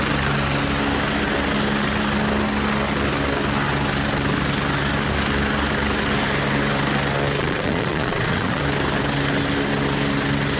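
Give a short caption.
MBB/Kawasaki BK 117 twin-engined helicopter running on the ground with its main rotor turning: a fast, even rotor beat under a steady high turbine whine, holding level without spooling up or down.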